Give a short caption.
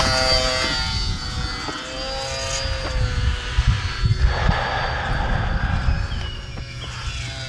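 Small electric RC plane's geared motor and propeller whining in flight, the pitch rising and falling slowly as the throttle changes and the plane passes. Wind buffets the microphone.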